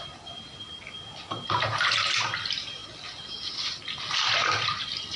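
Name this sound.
water splashing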